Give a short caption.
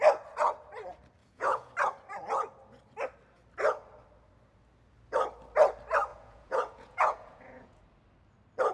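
Medium-sized dog barking repeatedly, in quick runs of two to four sharp barks with short pauses between.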